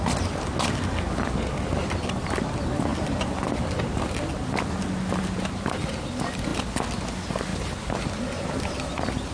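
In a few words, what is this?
footsteps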